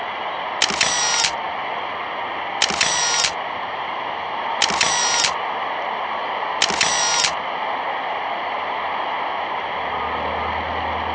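Steady hiss of an old film soundtrack. A short burst of three sharp clicks repeats every two seconds, five times, and a low hum comes in near the end.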